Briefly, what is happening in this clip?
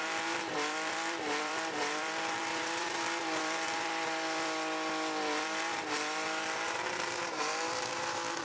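Holden LJ Torana doing a burnout.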